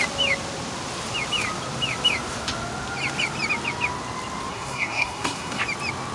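Young pullets peeping with a chick's voice: short, high chirps, each sliding downward, in quick runs of two or three throughout.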